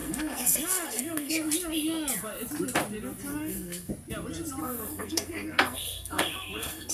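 Indistinct speech: voices talking with rising and falling pitch, not made out as words, with a few sharp clicks among them.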